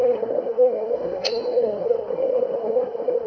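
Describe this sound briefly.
A faint, steady held tone.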